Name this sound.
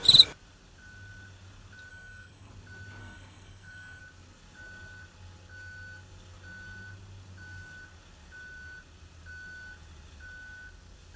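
train bell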